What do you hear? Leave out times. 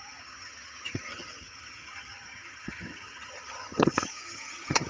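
Metal spatula scraping and knocking against an aluminium wok as young jackfruit and potato are stir-fried in masala, over a steady frying hiss.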